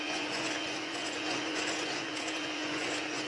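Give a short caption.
Electric hand mixer whipping chantilly cream with milk and yogurt.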